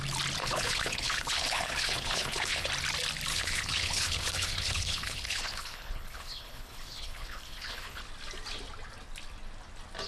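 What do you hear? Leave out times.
Running water from a garden hose pouring and splashing over raw beef as it is rinsed by hand in a stainless-steel colander and an enamel basin.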